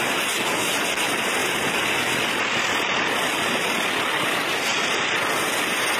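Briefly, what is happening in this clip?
Small ground firework spraying sparks: a steady hiss that keeps an even level throughout.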